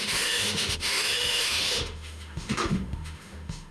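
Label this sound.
cordless drill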